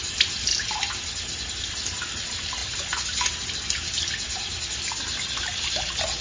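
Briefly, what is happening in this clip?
A bathroom sink tap running steadily while a face is rinsed in warm water under it, washing off a coffee-ground scrub, with small splashes and drips throughout.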